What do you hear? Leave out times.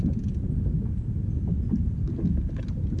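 Steady wind rumble buffeting the microphone on open water, with faint scattered clicks throughout.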